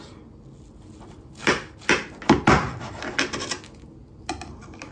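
A knife cutting a baked cottage-cheese casserole on a plate, the blade knocking against the plate in four sharp clicks between about one and a half and three seconds in, with lighter taps after.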